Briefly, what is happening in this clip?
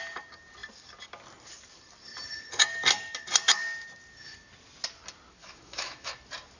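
Metal suspension parts and tools clinking and clanking as a billet aluminium suspension arm is handled and lined up under the car, in irregular bursts with quieter gaps; some clinks ring briefly.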